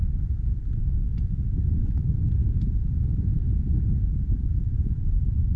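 Wind buffeting the microphone: a loud low rumble that surges and dips.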